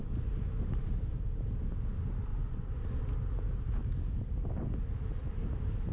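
Wind buffeting the microphone of a camera on a moving bicycle, a steady, heavy low rumble.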